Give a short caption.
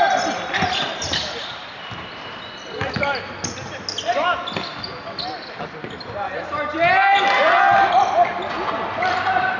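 Basketball game in play on a hardwood gym court: the ball bouncing on the floor amid players' shouts and calls, in the echo of a large hall.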